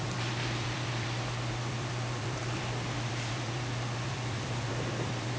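Steady hiss with a constant low hum, the background noise of the room and recording, with a few faint rustles of the nylon parachute container as hands work the bridle into it.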